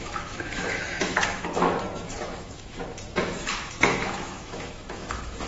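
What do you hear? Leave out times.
Wooden spatula stirring a thick chicken curry in a kadhai, with irregular light knocks and scrapes against the pan.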